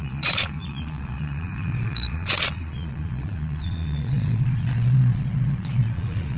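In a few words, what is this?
clicks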